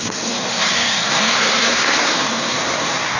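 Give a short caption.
Radio-controlled model helicopter flying overhead, its rotor and motor whine rising and falling in pitch again and again as it manoeuvres and passes back and forth.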